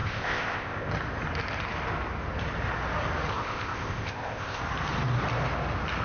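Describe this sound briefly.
Ice hockey play: skate blades scraping and carving the ice in swelling waves, with sharp clacks of sticks and puck throughout.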